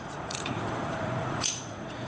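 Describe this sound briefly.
Spyderco Dragonfly 2 back-lock folding knife being worked open and shut.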